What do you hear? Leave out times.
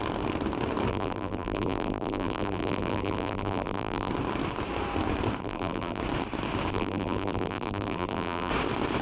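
Fireworks display: a dense, continuous crackle of many small pops over a steady low rumble.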